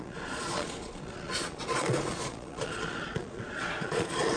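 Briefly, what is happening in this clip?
Small knife blade scraping and slitting along packing tape and a paper label on a cardboard box, with a few sharp clicks.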